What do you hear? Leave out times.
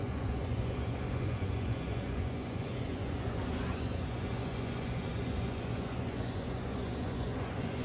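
Brazing torch flame burning with a steady rushing roar while the copper joints of a refrigeration filter drier are brazed.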